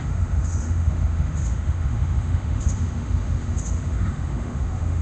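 Wind buffeting the microphone, a steady low rumble, with faint high chirps about once a second.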